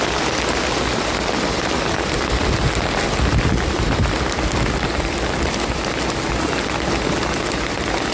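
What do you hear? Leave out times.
Steady rain falling.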